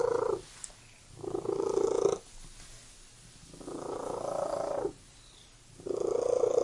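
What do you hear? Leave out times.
Domestic cat purring steadily.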